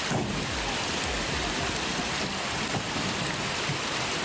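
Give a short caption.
Loud, steady rush of a fast-flowing river surging around a truck stuck in the water.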